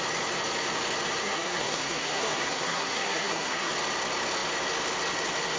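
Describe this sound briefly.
Ship's engine room dominated by a GE 7FDM12 V12 marine diesel main engine running steadily and loud, with steady high whines over its deep pulsing din.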